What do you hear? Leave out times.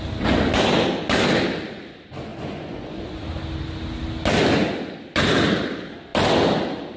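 Pistol shots fired on a shooting stage.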